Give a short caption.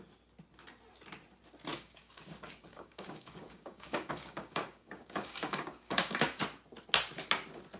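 A cardboard toy box with a clear plastic window being handled and opened: irregular taps, clicks and crinkles of the cardboard and plastic.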